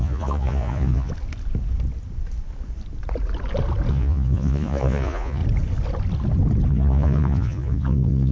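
Kayak paddle dipping into the water, splashing and dripping with scattered small clicks, over a steady low wind rumble on the head-mounted GoPro's microphone.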